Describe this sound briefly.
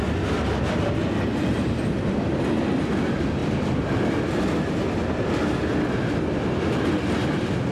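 Freight train of log-loaded wagons rolling past at close range: a loud, steady rumble with wheels clattering over the rail joints.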